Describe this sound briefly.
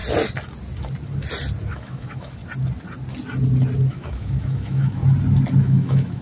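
A black Labrador panting and sniffing close to the microphone, with footsteps on gravel.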